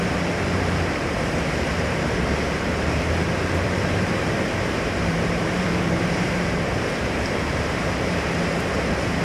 Wienfluss reflection, Vienna
water sound of the Wienfluss canal reflecting off a concrete overhang